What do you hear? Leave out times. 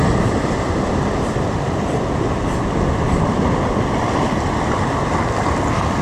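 Ocean surf and wind on the microphone.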